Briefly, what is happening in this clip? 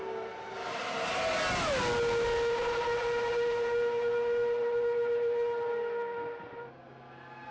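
Ferrari Formula One car engines at full throttle.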